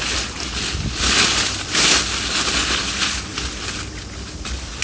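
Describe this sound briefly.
Dry leaf litter and twigs rustling and crackling in uneven bursts as hands work through them on the forest floor.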